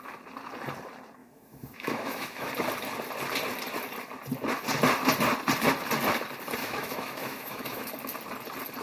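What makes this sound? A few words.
liquid sloshing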